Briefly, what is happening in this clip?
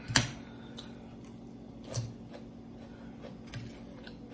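Eating sounds: a metal fork clicking and tapping against a plate along with mouth sounds while chewing, about seven short sharp clicks scattered through.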